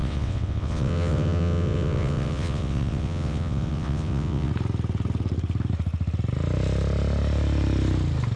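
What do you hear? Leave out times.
Quad bike engine running as the ATV is ridden over loose riverbed stones, its pitch rising and falling several times as the throttle is opened and eased off.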